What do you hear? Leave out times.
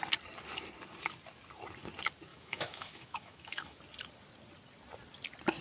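Close-up eating sounds: irregular wet clicks and smacks of chewing, with fingers mixing rice and pork curry on a steel plate.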